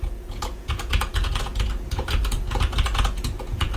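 Computer keyboard being typed on: a quick, uneven run of key clicks, several a second.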